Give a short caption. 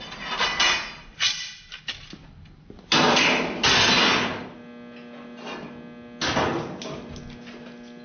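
Steel tubing clanking and knocking as it is handled and worked through a small roller clamped in a vise to arch it: a run of irregular metal clanks and scrapes.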